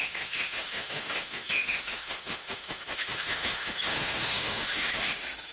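Compressed air from a blow gun hissing as it blows dust out of a chainsaw's air filter. The hiss wavers in strength and cuts off about five seconds in.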